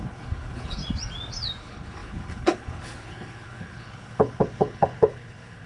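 Five quick knuckle knocks on a wooden cabin door near the end. A bird chirps a few times about half a second in.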